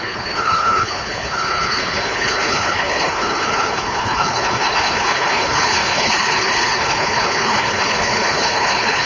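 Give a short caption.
Boeing 767-300ER's twin General Electric CF6 turbofans running at taxi power, a steady rush with a high whine, growing louder as the airliner taxis closer.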